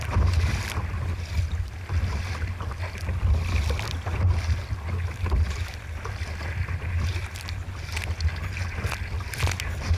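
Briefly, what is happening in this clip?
Wind buffeting the microphone of a sea kayak's bow camera as a steady low rumble, with irregular sharp slaps and splashes of choppy water against the hull.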